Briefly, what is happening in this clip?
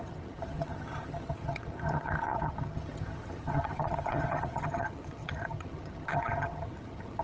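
Muffled underwater rubbing, scraping and knocking heard through the camera's waterproof housing, in irregular bursts with sharp clicks, as a diver's hands and gear work against rock in a crevice.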